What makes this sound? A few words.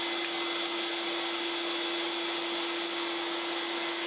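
shop vac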